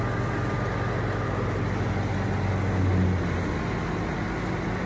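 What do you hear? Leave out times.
Tractor engine running steadily under load, driving a wheat thresher as it is fed with straw.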